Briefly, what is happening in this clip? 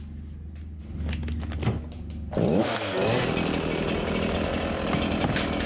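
Echo two-stroke chainsaw running.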